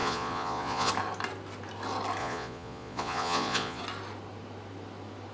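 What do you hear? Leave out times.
Steel ladle stirring and scraping through watery pigeon-pea and vegetable curry in an aluminium pressure cooker, the liquid sloshing, in two stretches.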